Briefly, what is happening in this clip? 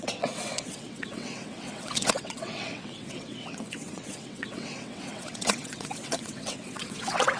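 Hands sloshing in shallow muddy water as they grip a catfish, with scattered wet splashes.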